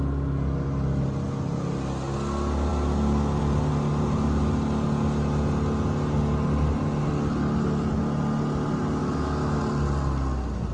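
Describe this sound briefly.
Evinrude 15 hp outboard motor running a small boat.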